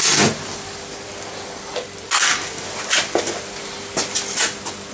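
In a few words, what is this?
arc welder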